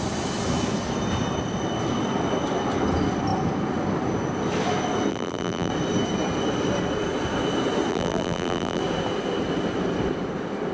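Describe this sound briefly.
Siemens Combino low-floor tram rolling past close by on street track, its wheels and running gear making a continuous rumble.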